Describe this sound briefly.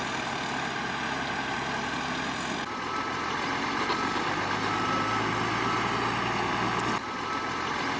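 Heavy diesel engine of earthmoving machinery running steadily.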